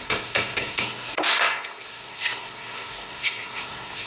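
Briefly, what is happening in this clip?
Hammer tapping on a wooden block pressed onto heavy cable wound around a microwave-oven transformer core, squashing the round cable flatter and squarer.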